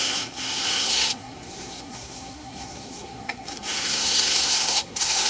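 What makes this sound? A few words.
wood lathe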